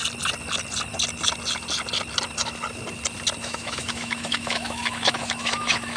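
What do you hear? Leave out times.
A lamb suckling at a milk bottle.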